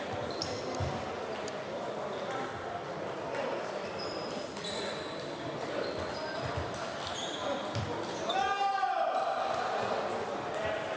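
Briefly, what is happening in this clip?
Table tennis ball clicking off rackets and the table in short rallies, echoing in a large hall over background voices.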